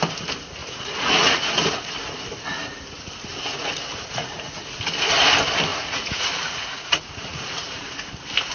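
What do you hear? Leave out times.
A caver crawling out of a tight squeeze: a muddy oversuit and boots scraping and rustling against rock and mud.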